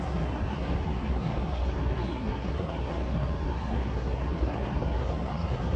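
Steady low rumble of road traffic passing over an elevated concrete bridge, with no single vehicle standing out.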